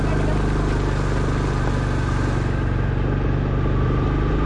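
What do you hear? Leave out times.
Motorcycle engine running at a steady speed during a ride, under a heavy low rumble.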